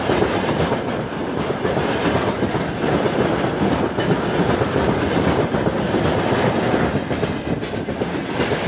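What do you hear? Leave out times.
A long train of railway tank wagons rolling past close by: a steady, loud rumble with a rapid clatter of wheels on the rails.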